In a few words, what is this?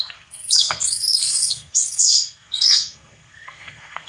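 baby monkey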